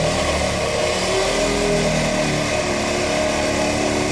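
Excavator-mounted vibro hammer running while it drives a steel pile, over the excavator's diesel engine: a loud, steady mechanical drone with a fast low pulsing and several tones that step up and down in pitch.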